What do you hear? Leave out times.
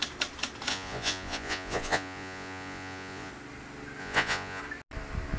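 Small hard objects being handled on a desk.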